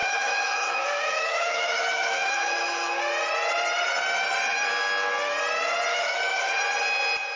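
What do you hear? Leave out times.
Loud siren-like wailing.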